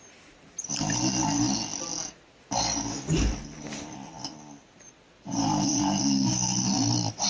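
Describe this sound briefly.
A person snoring.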